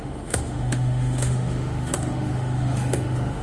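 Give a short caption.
Kitchen shears snipping through the spiny skin of a porcupine puffer fish.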